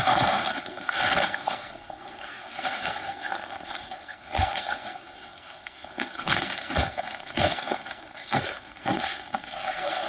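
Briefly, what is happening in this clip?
Bamboo shoots being chopped and snapped off with a machete: irregular sharp knocks and cracks.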